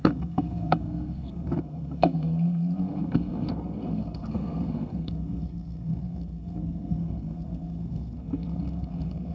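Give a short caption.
A mountain bike riding on asphalt, heard through a handlebar-mounted camera: a steady hum from the tyres and frame.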